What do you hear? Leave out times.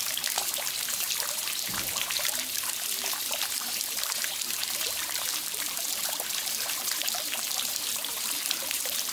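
Steady trickle of running water.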